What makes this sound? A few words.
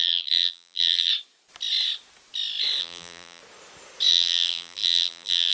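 bird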